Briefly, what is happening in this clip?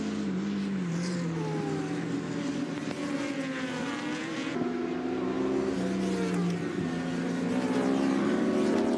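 Racing superbike engines at high revs, their pitch rising and falling over and over as the bikes accelerate, shift and brake past the trackside.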